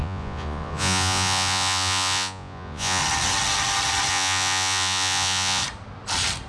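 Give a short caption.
Cordless electric ratchet spinning out a loosened brake caliper bolt. A few short bursts come first.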